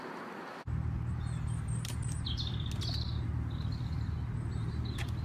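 Small birds chirping, a few short high calls coming and going, over a steady low rumble that starts abruptly about half a second in, replacing a faint steady hiss.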